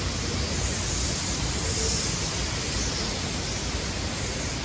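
Hurricane-force wind and driving rain blowing steadily: an unbroken rushing noise with a deep rumble underneath.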